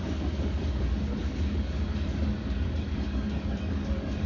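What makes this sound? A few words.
freight train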